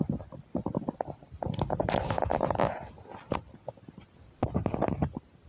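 Crackling and rustling of footsteps through dry dead grass and brush, in uneven clusters with a denser rustle about one and a half to two and a half seconds in.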